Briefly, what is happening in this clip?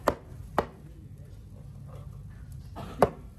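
Knife chopping barbecued chicken on a round wooden chopping board: sharp knocks of the blade striking the wood, about fourteen in all, coming irregularly in small groups of two to four.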